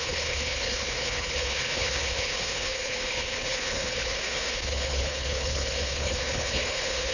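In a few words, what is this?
boring machine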